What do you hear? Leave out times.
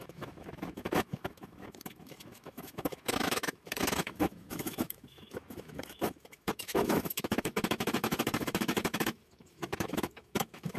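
Metal knocks, clanks and a stretch of scraping as a steel wheelbarrow frame and welding clamp are handled and set up.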